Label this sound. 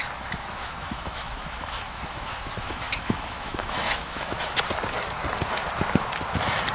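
horse hooves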